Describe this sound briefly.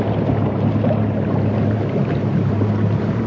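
Small boat's motor idling with a steady low hum, with water lapping against the hull.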